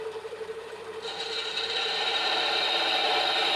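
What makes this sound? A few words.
wood lathe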